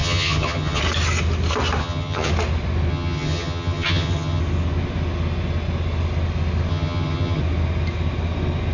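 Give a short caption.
Handling of a cardboard perfume box and its frosted glass bottle.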